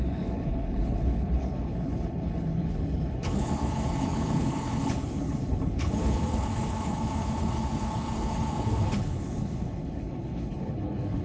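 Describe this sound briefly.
Interior noise of a moving TTC transit vehicle.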